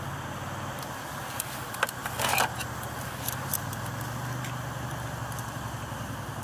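Metal tongs clicking and scraping against scallop shells on a wire-mesh grill: a few sharp clicks, with the loudest short cluster about two and a half seconds in. A steady low hum and hiss run underneath.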